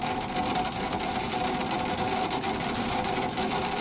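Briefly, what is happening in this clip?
Light rain falling on the glass of a skylight, heard from the room below: a steady, dense patter of small drops.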